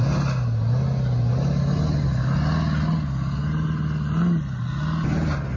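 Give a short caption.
Pickup truck engine revving and running hard under load.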